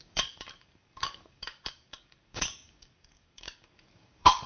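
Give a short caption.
Glass bottles clinking and knocking at a refrigerator as one is taken out and its cap worked open: a string of sharp clinks and clicks, some with a brief ringing.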